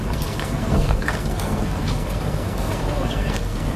Łąkowa, Gostyń, Polska - City Marketplace on a Friday
This recording was captured with a Sony PCM-D100 at the city marketplace on a Friday when the usual market trade was taking place.